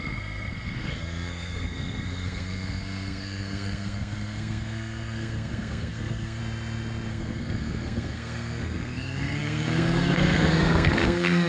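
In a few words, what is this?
quadcopter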